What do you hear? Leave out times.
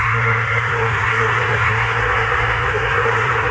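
Diesel engine of a 640 tractor running steadily under heavy load while pulling a disc harrow through dry, hard ground, with the disc harrow scraping through the soil.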